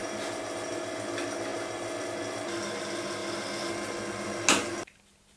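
Bench drill press spindle and motor running steadily with a constant whine while cutting a slot in brass flat bar. There is a brief louder rasp just before the sound stops abruptly about four and a half seconds in.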